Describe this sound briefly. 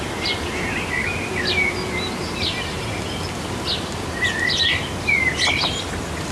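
House sparrows chirping: a steady run of short, high chirps, typical of a fledgling begging from its parent.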